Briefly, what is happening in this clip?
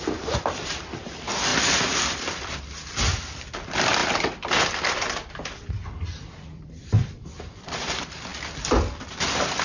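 Kitchen handling sounds: scattered knocks, clicks and plastic shopping-bag rustling as groceries are put away and a drawer is worked.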